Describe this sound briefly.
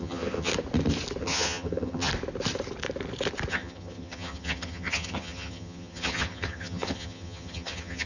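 Hands kneading and squishing air-dry clay slime with foam beads mixed through it, giving irregular crackles and squelches.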